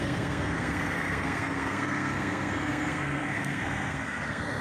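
Diesel motor coaches running on a city street: a steady low engine drone over traffic noise.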